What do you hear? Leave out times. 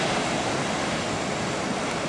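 Jet engines of an EVA Air Boeing 777-300ER on final approach, gear down, as it flies overhead.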